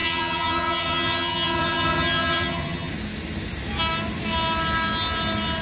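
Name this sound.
train horn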